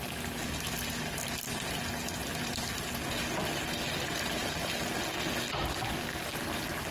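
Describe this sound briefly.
Tomato meat sauce sizzling in a frying pan as spaghetti is tossed and stirred through it with tongs and a wooden spatula.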